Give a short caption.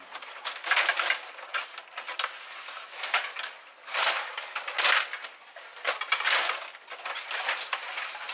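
Rod hockey table game in play: plastic player figures spun and slid on their rods, clacking against the puck and the table in irregular knocks and rattles.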